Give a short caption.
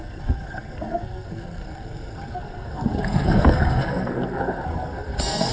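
A scuba diver breathing through a regulator underwater.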